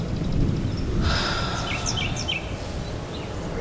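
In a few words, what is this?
birds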